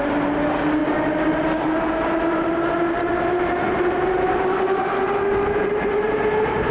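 Metro train accelerating out of a station: its traction motors give a whine of several tones that climbs steadily in pitch over the rumble of the wheels.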